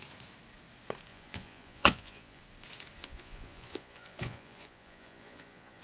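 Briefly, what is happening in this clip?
Dry sticks cracking and knocking together as they are handled to lay a campfire: scattered sharp snaps at uneven intervals.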